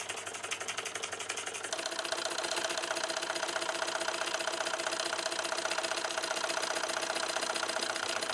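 Large Bing toy horizontal steam engine running freely on live steam, making a rapid, even beat. It grows louder about one and a half seconds in, and a steady tone joins the beat.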